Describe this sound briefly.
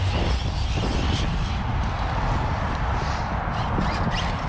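Steady, loud rushing and rumbling of a driving RC truck and wind on the microphone.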